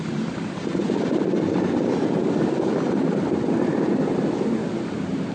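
Bellagio fountain's water jets firing: a sudden loud rush of water and air about half a second in, then the rushing of the spray slowly dying away.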